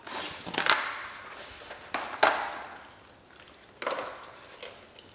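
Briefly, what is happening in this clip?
Eating sounds.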